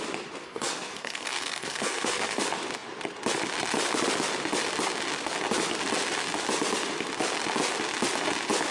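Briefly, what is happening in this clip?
Fireworks in a dense, continuous barrage: rapid launches, bangs and crackling overlapping without pause.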